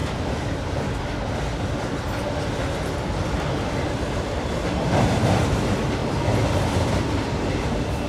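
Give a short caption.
Double-stack container well cars rolling across a short steel girder bridge overhead.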